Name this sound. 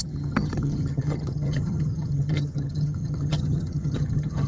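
miniature locomotive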